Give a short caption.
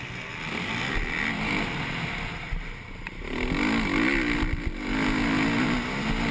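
Motocross bike's engine heard from an onboard camera on the bike, revving hard and falling back again and again as the rider accelerates, shifts and backs off over the track.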